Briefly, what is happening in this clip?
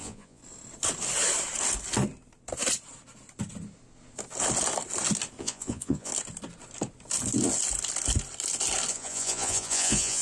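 Clear plastic bag crinkling and rustling in irregular stretches as hands strip it off a metal-cased bench power supply, with a few sharp knocks as the unit is handled.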